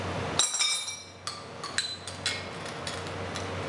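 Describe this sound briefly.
Cream whipper (espuma siphon) being charged with gas cartridges: sharp metallic clicks and clinks as the charger holder is screwed on and off and the canister handled.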